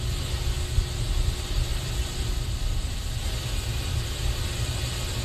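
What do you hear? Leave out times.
Aerosol spray can hissing continuously, a steady even spray with no breaks, over a low rumble.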